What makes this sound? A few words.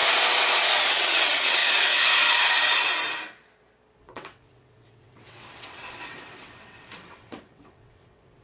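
table saw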